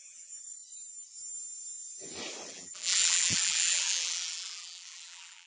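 Angle grinder with an abrasive disc grinding a steel knife blade, then running free with a steady high whine. A loud rasp about three seconds in, after which the motor winds down, its whine falling in pitch, until the sound cuts off near the end.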